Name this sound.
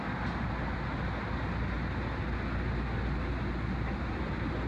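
ocean waves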